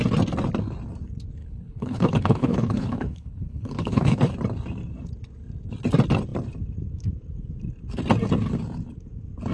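Nylon fishing handline being hauled in hand over hand across a wooden boat's side, a scraping swish with each pull, about one every two seconds, over a low steady rumble.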